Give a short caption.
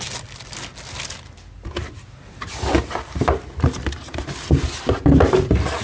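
Hands rummaging through packaging: plastic bags crinkling, cardboard box scraping and knocking, and paper leaflets rustling as they are pulled out.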